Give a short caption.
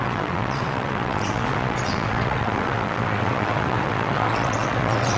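Steady canal-side city background.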